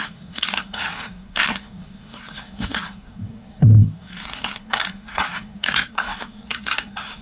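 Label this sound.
scissors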